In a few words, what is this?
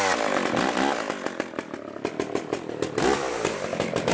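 chainsaw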